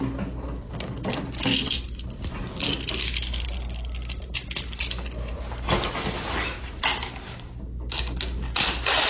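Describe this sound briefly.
Handling noise of a wall toggle switch and its wires being worked at an electrical box: scattered clicks and rustles over a low steady hum.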